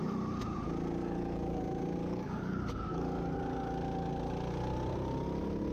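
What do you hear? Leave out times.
Go-kart engine heard from the driver's seat, its pitch climbing on each straight and dropping back as the driver lifts for the corners, several times over.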